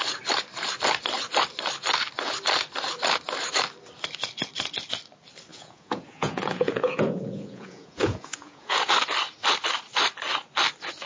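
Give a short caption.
Wooden pepper mill being twisted, grinding peppercorns in several bursts of rapid crackling clicks.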